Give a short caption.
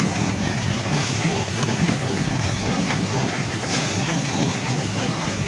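Drum-type chicken plucker for 18 birds running under load: its motor hums steadily under a loud rushing, churning noise as the birds tumble against the rubber fingers, with scattered knocks and slaps throughout.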